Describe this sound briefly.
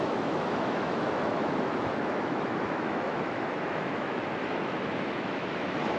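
Ocean surf breaking and washing up a sandy beach: a steady rush of water and foam.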